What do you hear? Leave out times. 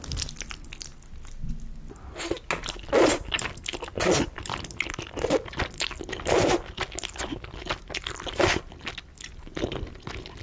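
Close-miked eating: a mouthful of jjajangmyeon (black bean noodles) being chewed, with a string of sharp, loud crunching bites at irregular intervals.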